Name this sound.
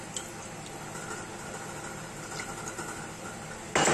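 knock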